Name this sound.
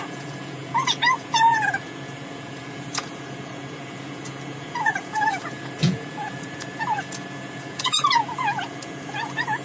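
vocal calls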